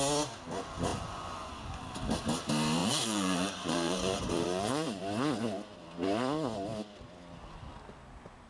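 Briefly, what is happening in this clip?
Motocross dirt bike engine revving hard as the bike rides past on a dirt track, its pitch climbing and dropping again and again.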